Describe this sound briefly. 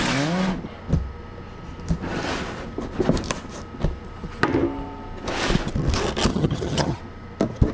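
Cardboard shipping box being opened: packing tape on the lid cut and pulled, with scraping and rustling of cardboard in several bursts and a few sharp clicks and knocks.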